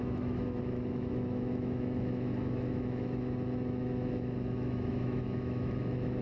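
Paramotor engine running steadily in flight, a constant drone that holds one pitch.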